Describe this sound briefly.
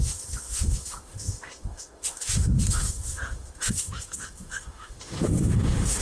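A dog moving and sniffing through dry grass and brush, with crackling and rustling of dry stalks. Several low rumbling swells of wind or handling on the microphone come in between.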